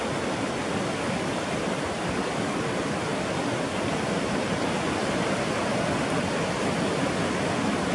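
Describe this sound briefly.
Glacial mountain creek and waterfall rushing over rocks: a steady, loud rush of white water.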